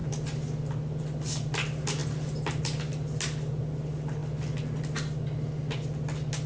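Scattered light clicks and taps of trading cards and plastic card holders being handled and sorted, over a steady low electrical hum.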